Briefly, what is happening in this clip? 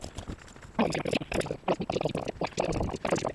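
Irregular crunching and rustling of footsteps and movement over debris and brush, a dense run of crackles and scuffs.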